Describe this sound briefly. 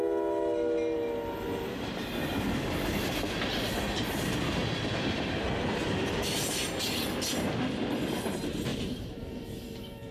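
RJ Corman GP16 diesel locomotive blowing its horn in two long blasts.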